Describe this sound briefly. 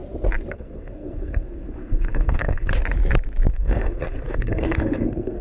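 Underwater ambience of a scuba dive.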